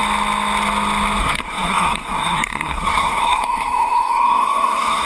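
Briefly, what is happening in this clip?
Yamaha R6 sport bike's inline-four engine running hard around a race track, its pitch rising and falling with throttle and gear changes.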